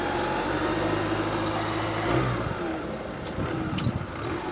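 Motorcycle engine running steadily as it rides along the street, becoming weaker and less even about halfway through.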